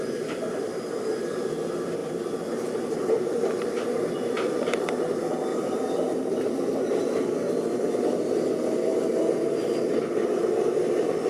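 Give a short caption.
Kobe Electric Railway electric train running, heard from inside the front car: the traction motors whine with a pitch that rises slowly as the train picks up speed, over the steady rumble of the wheels on the track.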